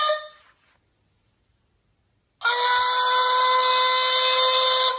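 Recorded steam whistle of Talyllyn Railway No 2 Dolgoch, played back through a small loudspeaker on a model-locomotive sound card. The tail of one blast ends just after the start, then a steady blast of about three seconds with a breathy hiss begins a little over two seconds later.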